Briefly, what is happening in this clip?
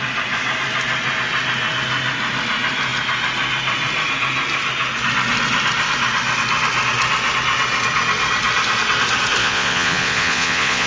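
Sound-equipped N-scale model of Union Pacific 4-8-4 steam locomotive 844 chuffing as it pulls away with a train.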